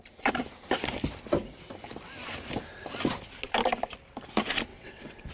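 A car's lap-shoulder seatbelt being threaded through a plastic infant car seat base and buckled: irregular clicks, knocks and rustles of belt webbing, metal latch plate and plastic.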